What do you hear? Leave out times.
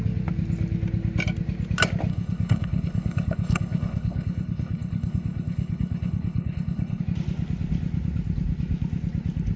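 An engine-like idle, a steady low running sound with a rapid even pulse.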